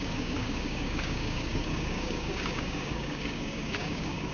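A truck engine idling steadily, with a few faint clicks.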